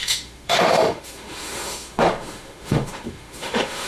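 Cardboard box being handled and tipped over onto a wooden table: a couple of quick clicks at the start, a scraping rustle just before a second in, a sharp knock a little after two seconds, then a few lighter knocks.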